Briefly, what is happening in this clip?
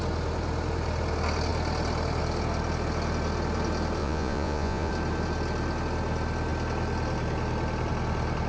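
Sonalika Tiger tractor's diesel engine idling steadily.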